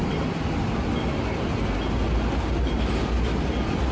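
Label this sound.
subway train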